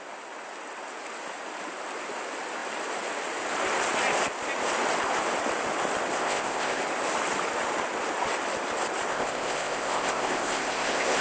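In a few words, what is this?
river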